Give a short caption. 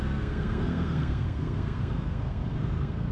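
Motorcycle engine running at low road speed, its pitch rising and falling with the throttle.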